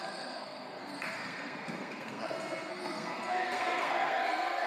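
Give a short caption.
Basketball game in an echoing sports hall.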